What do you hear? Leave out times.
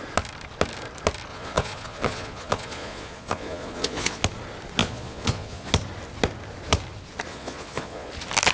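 Fallkniven A2 survival knife chopping into a dead tree trunk.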